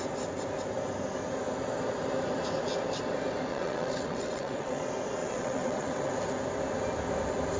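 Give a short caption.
Dental lab micromotor handpiece running steadily with a thin cutting disc, grinding into the acrylic (PMMA) prototype teeth in repeated short rasping strokes as it sections the embrasures between them.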